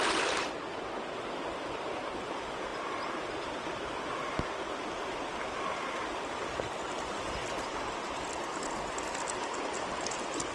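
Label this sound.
stream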